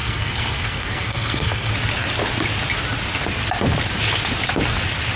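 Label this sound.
fish and net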